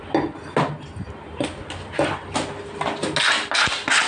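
A cleaver chopping chicken on a chopping block: a few separate sharp knocks, then a faster run of louder chops with metallic clatter in the last second or so.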